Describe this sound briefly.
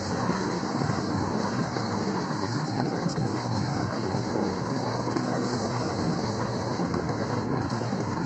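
Steady wind and road noise of a taxi driving at speed: a loud, even rush with no engine note standing out.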